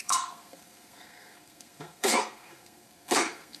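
Three short puffs of breath blown straight into the port of an air-pump check valve, a couple of seconds apart. The air is blocked: the one-way valve is holding, the sign that it works.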